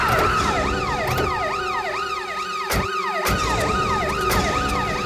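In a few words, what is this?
siren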